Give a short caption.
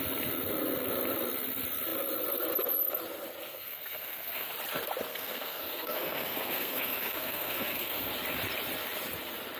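Mountain bike tyres rolling over a wet, muddy trail with a steady noise of water and tyre hiss.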